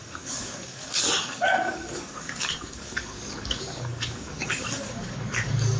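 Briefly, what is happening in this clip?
A person eating by hand, close to the microphone: wet mouth clicks and smacks while chewing, with fingers working food on a steel plate.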